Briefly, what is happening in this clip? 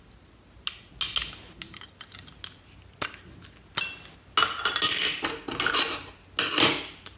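Plastic lipstick tubes being handled and opened.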